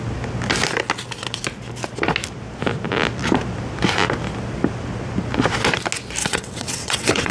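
Paper instruction manual being handled and its pages turned, rustling and crinkling in a string of short sharp crackles.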